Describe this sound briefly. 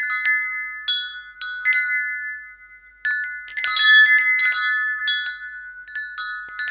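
Wind chimes ringing.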